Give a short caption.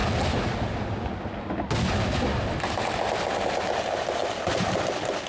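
Sanseverese-style daytime fireworks batteria: a rapid, continuous barrage of firecracker and aerial-bomb bangs, like machine-gun fire.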